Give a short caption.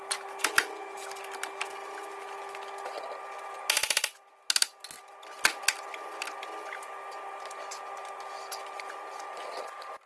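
Hammer blows knocking the seized front lower-arm ball joint of a Ford C-Max down out of its hub, with the arm under load from a suspension-arm puller bar: sharp metal knocks at irregular spacing, with several louder clattering bursts. A faint steady hum runs underneath.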